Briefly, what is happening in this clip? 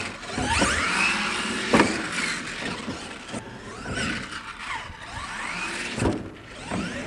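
RC monster truck's motor whining up and down in pitch as it accelerates and brakes, with tyres squealing and scrabbling on dirt and sharp knocks as it lands jumps.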